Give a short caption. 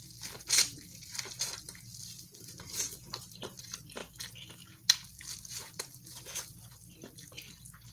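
A person biting and chewing corn on the cob: many short crunches, wet mouth clicks and lip smacks at an irregular pace, over a low steady hum.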